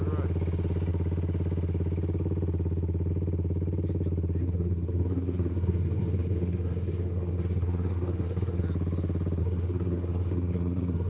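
Small off-road vehicle engine idling steadily, its pitch and loudness unchanging.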